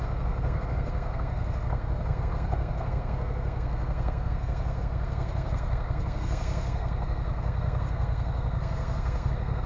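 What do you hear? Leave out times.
Ducati Scrambler's air-cooled L-twin engine running under way on the road.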